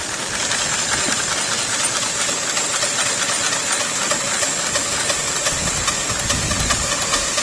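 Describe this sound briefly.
Scale-model Fowler Super BA steam ploughing engine running under steam as it drives along, with a rapid, even beat from its exhaust and motion.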